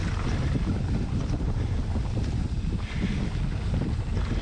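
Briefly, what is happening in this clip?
Steady wind noise buffeting the microphone of a bike-mounted camera while riding a mountain bike along a dirt trail.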